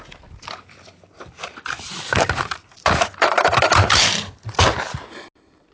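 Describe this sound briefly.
Several shots from an AR-15 rifle fired from the prone with its magazine resting on the ground, spaced irregularly with a longer gap after the first, each ringing out briefly; the rifle keeps cycling without a malfunction.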